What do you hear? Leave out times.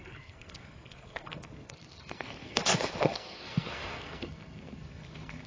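Water splashing and dripping with scattered knocks and bumps against a plastic fishing kayak, as a camera just lifted out of the sea is handled.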